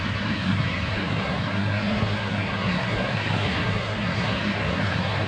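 BNSF coal train's hopper cars rolling steadily past a grade crossing: a continuous rumble of steel wheels on the rails.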